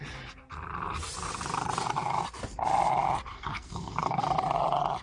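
A dog growling in three long, harsh stretches, beginning about half a second in.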